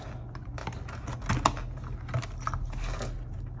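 Paper cash and envelopes being handled: scattered light clicks and rustles, with one sharper click about one and a half seconds in.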